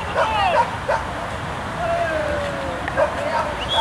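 A dog yipping and whining excitedly, with several short high yips in the first second or so and a longer falling whine around the middle.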